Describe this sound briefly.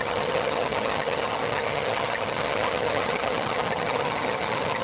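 Metal lathe running steadily while turning a small metal tube into a bushing spacer.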